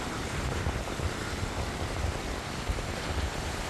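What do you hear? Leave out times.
Wind buffeting the microphone over small sea waves washing against rocks and sand.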